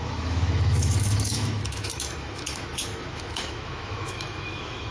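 A low rumble swells and fades in the first two seconds over a steady low hum, followed by a few light, sharp metallic clicks: a metal spoon knocking against an aluminium pot as spinach leaves are pressed down into hot water.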